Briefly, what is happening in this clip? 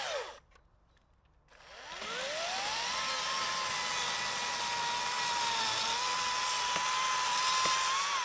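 Cordless electric chainsaw cutting wood: the motor spins up from rest, runs with its pitch dipping and recovering as the chain bites, and stops abruptly, with short silences between runs.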